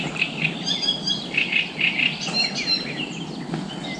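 Wild songbirds singing, many short chirping notes and phrases overlapping, over a faint steady background noise.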